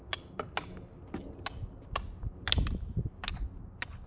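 Longboarders' slide-glove pucks knocked together in a group: a dozen or so sharp plastic clacks at an uneven pace, over a low rumble that swells near the middle.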